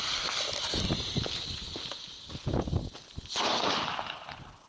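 Xplode China Böller D firecracker: the lit fuse hisses and sprays sparks, then about three and a half seconds in the firecracker goes off with a single sharp, loud bang that dies away over about a second.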